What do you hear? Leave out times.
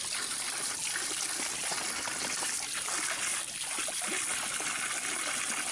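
Steady running water, a continuous trickling and splashing.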